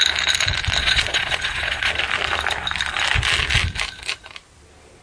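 Hop pellets sliding and rattling out of a glazed bowl and pattering onto the krausen foam of fermenting beer, a dry-hop addition. A dense crackle of many small clicks that stops a little before the end.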